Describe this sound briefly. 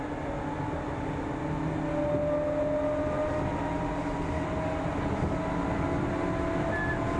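Meitetsu 6800 series electric train running, heard from inside motor car Mo 6923: traction motor and gear whine with a steady rumble.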